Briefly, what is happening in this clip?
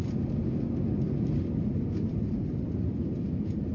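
Airbus A320 jet engines at takeoff thrust, heard from inside the passenger cabin as a loud, steady, low rumble while the airliner lifts off and climbs.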